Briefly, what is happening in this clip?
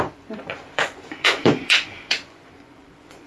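Dishes and a tray being handled.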